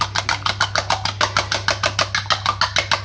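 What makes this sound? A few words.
fork whisking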